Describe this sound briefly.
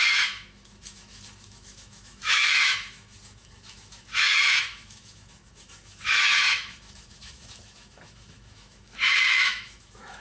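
Hand nail file rasping across a cockatoo's claw.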